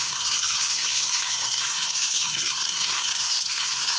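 Hot cooking oil sizzling steadily in a pan as egg-sealed, keema-stuffed bitter gourds (karela) fry.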